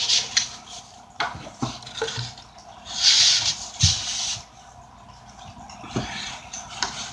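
Cardboard mailing tubes and box being handled, with scattered light knocks and taps, and a burst of crinkling packing paper about three seconds in.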